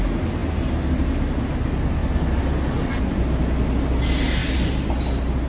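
Steady low background rumble, with a short burst of hiss about three and a half seconds in.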